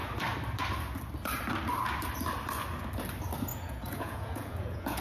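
Pickleball paddles striking the hard plastic ball during a rally: a series of sharp, irregular pops. The loudest comes at the very start and another a little under two and a half seconds in.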